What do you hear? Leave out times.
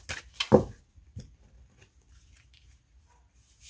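A deck of oracle cards being shuffled by hand.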